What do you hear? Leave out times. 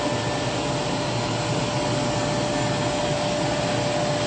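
WAP GTW 10 1400-watt wet-and-dry vacuum cleaner running steadily with a constant whine, its floor nozzle sucking water off wet tiles. The level swells gently now and then.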